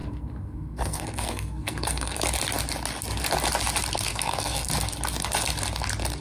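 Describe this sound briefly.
Crinkling and tearing of a plastic-film pouch of Lemona vitamin C powder sticks being handled and opened by hand.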